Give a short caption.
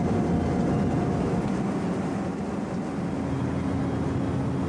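Diesel engines of asphalt paving machinery (road paver, feeder and rollers) running steadily under load.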